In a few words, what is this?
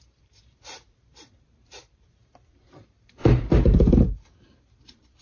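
spray can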